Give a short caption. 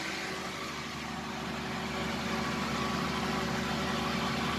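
Cummins diesel engine of a 250 kVA generator set running at constant speed while carrying electrical load, about 79 A per phase on the panel, a steady loud drone.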